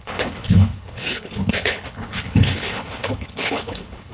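A person slurping and chewing mixed noodles close to the microphone: several short, wet slurps and mouth sounds, with a sharp smack about half a second in.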